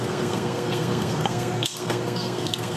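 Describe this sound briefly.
Metal cooking utensils clinking and scraping at a griddle.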